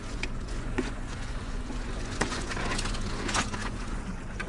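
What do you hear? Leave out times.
Boat's outboard motor running steadily, an even low hum that does not change, with a few sharp knocks on the boat scattered through.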